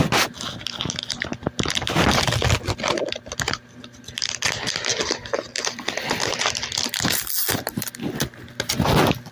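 Foil Yu-Gi-Oh booster pack wrapper being torn open and crinkled in the hands: a run of crackling rips in several spells, the loudest about two seconds in.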